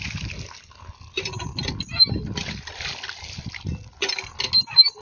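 Water from a hand pump splashing in uneven bursts into cupped hands and onto the ground, with slurping as the water is drunk.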